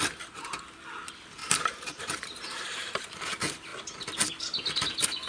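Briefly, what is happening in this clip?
Flat woodcarving chisel pushed by hand through an old weathered board, slicing and scraping the wood. Many sharp, irregular cracks come through as fibres and chips break away.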